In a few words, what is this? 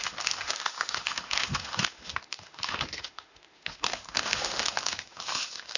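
chip bag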